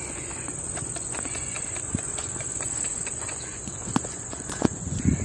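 Insects chirring in a steady high-pitched drone, with light scattered footsteps on the dirt and a few louder low thumps near the end.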